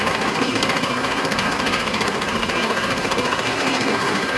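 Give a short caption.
Baby Lock Tiara sewing machine running steadily, its needle stitching rapidly through painted fabric in free-motion embroidery.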